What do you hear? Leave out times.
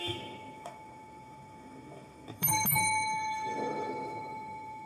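Chrome desk service bell struck by hand: one ding.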